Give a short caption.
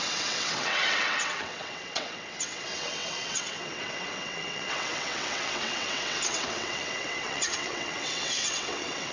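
CNC woodworking machine running steadily with a high whine, with irregular sharp clacks of wooden boards being laid and slid on its metal feed table.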